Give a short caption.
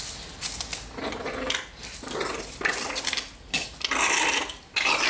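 Staffordshire Bull Terriers, a mother and her puppies, play-fighting: a run of short growls and yaps in about five bursts.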